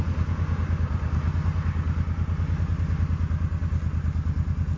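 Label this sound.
motorcycle engine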